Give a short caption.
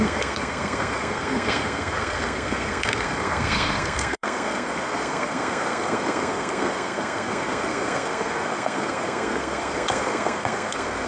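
Shallow stream water running steadily.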